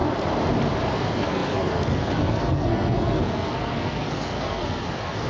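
Thunder rumbling over a steady hiss of rain, easing off slightly toward the end.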